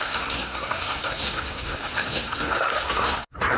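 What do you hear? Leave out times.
Water being splashed and thrown by hand against a backhoe's front grille and bodywork, with many short splashes over steady trickling and dripping.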